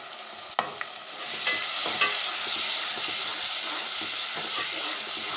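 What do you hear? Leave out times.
Tomato paste sizzling in hot ghee with frying onion and ginger-garlic paste, as it is added and stirred. A couple of sharp knocks come first.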